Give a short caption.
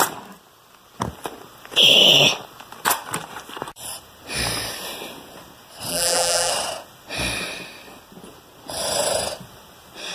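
A person making pretend snoring sounds for a sleeping dinosaur hand puppet.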